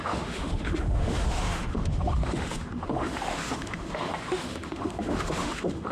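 Kayak paddle strokes: the blades dipping into the water with small irregular splashes and drips.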